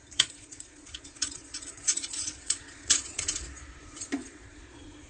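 Cheese being grated by hand over a plate of rice: a few light, irregular scrapes and clicks, over a faint steady hum.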